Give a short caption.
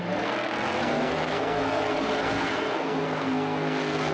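Monster truck engine revved hard again and again, its pitch sweeping up and down as the truck spins doughnuts and throws tyre smoke.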